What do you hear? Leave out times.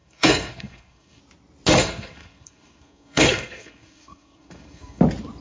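Splitting maul lodged in a cypress round being driven with repeated hammer blows.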